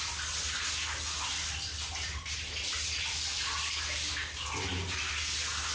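Water from a hose spraying onto a dog's legs and belly and splashing on a plastic slatted floor: a steady hiss of running water that swells and eases. A low steady hum lies underneath.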